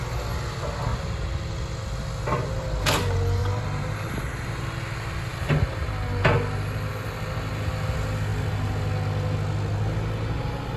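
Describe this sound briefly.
Liebherr excavator's diesel engine running steadily under hydraulic work, its tone dipping and rising a few times as the boom and felling head work.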